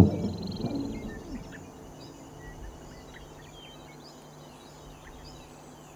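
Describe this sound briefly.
A sustained low drone keeps sounding from the bass rig.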